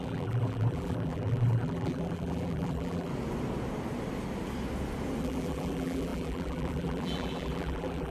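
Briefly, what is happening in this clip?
Steady traffic noise from a busy multi-lane road, with passing cars and buses.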